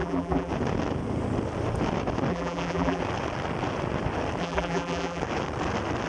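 Wind buffeting the microphone on a moving motorcycle, a steady rushing, with the bike's engine running underneath.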